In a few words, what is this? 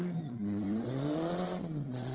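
car engine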